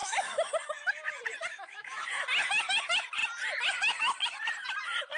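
Laughter: high-pitched giggling in quick, rapid bursts, getting louder about two seconds in.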